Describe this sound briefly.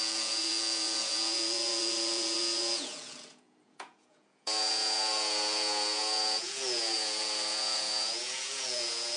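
Makita jigsaw cutting a curve through a thick solid-wood tabletop, its motor whining steadily as the blade saws.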